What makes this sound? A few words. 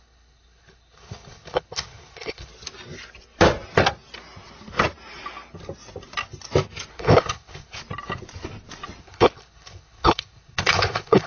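handling noise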